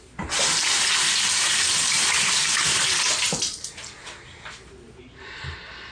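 Water running hard from a tap for about three seconds, then turned off suddenly. Near the end comes a short, fainter scraping as a razor is drawn through lather on the jaw.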